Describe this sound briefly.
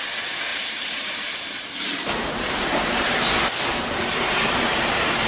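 Laser cutter hissing steadily as its cutting head burns patterns through sheet metal, the sound sitting high.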